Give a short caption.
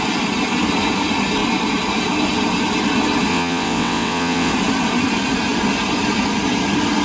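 WD Austerity 2-10-0 steam locomotive pulling away with its train of coaches, a steady mix of steam exhaust and rolling wheels.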